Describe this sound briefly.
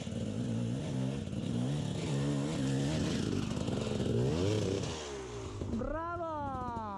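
Dirt bike engine revving up and down, its pitch rising and falling as the bike rides over rough ground.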